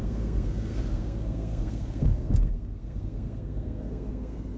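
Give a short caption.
Car driving on a winding road, heard from inside the cabin: steady low engine and tyre rumble, with a few brief knocks from bumps in the road.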